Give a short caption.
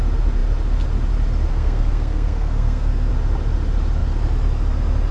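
Cabin noise of a 2023 Chevrolet Tahoe Premier on the move: a steady low rumble of road, tyre and drivetrain noise heard from the driver's seat.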